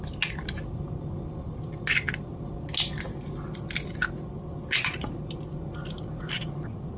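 Light clicks and taps of kitchen prep, about ten scattered sharp ones with the strongest about three and five seconds in, over a faint steady low hum.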